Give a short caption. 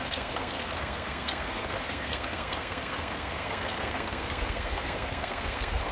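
Steady hurricane rain falling on a yard and garden, with scattered drops ticking close by and a low rumble underneath.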